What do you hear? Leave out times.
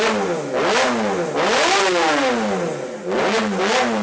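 Kawasaki ZX25R's 250 cc inline-four engine, through a freshly fitted Arrow Pro Race titanium exhaust, revved in a string of quick throttle blips.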